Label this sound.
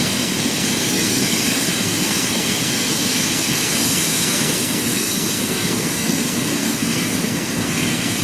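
freight train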